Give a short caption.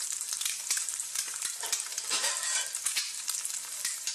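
An egg frying in hot oil in a small skillet: steady sizzling with dense, fast crackling spatters.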